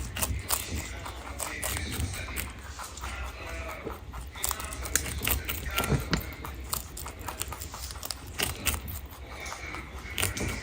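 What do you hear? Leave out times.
Two baby rabbits chewing cabbage leaves: a fast, faint run of crunching clicks.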